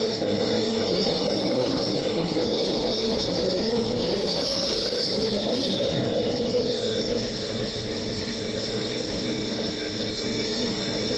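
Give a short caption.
Homemade propane forge's gas burner running steadily and loudly: a constant rushing hiss of the propane flame firing down into the firebrick chamber.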